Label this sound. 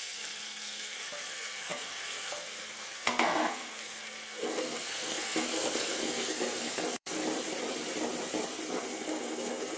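frying food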